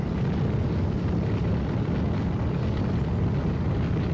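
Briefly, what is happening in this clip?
Motorcycle on the move, its engine and the wind rushing over the microphone making a loud, steady noise that is heaviest in the low end.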